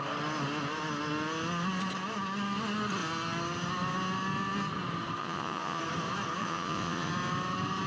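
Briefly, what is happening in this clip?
Rotax Max 125 cc two-stroke kart engine at racing speed. Its pitch climbs steadily.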